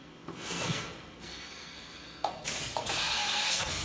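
Double-arm automatic tool changer of a Feeler VMP-40A vertical machining centre swapping tools in the spindle: a whir of movement early on, a sudden clunk about two and a half seconds in, then a loud hiss for about a second and a half. The change is fast, about two seconds tool to tool.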